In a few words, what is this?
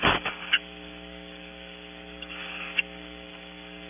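electrical hum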